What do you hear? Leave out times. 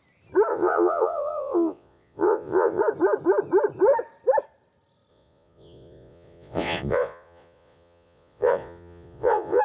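Kangal shepherd dog barking in quick runs of several barks.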